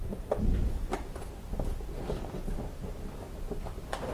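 Scattered light clicks and taps as a plastic clip-on car sun-visor and its packaging are handled.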